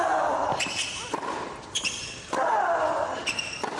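A tennis rally: a ball struck by rackets and bouncing on a hard court, with sharp hits about once a second. Two of the hits, at the start and about two and a half seconds in, carry a player's loud grunt that falls in pitch.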